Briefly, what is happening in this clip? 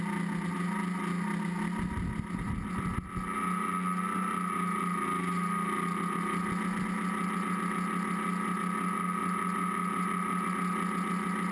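Tricopter's three electric motors and propellers, heard from the onboard camera, running in flight as a steady buzzing whine. The pitch wavers as the throttle changes.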